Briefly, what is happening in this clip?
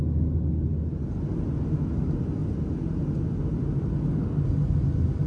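Steady in-cabin rumble of a Boeing 737 jet airliner in flight, heard from a window seat over the wing.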